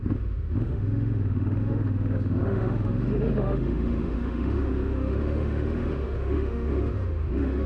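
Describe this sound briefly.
Motorcycle engine running as the bike is ridden along a dirt track.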